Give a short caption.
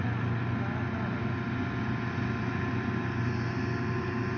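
Laveda M132 combine harvester's engine running steadily as it cuts a crop, an even drone with a strong low hum.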